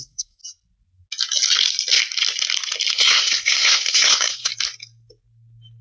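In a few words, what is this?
card pack wrapper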